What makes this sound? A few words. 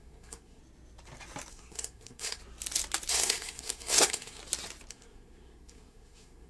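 card pack wrapper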